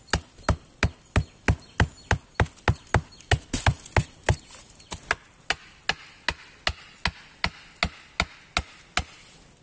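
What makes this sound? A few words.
wood chopping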